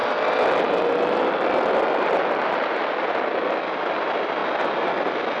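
Sport motorcycle engine heard onboard, accelerating hard in second gear, its tone rising over the first couple of seconds and then holding high, under heavy wind rush on the microphone.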